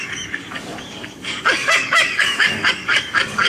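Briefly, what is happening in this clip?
A child giggling in short bursts.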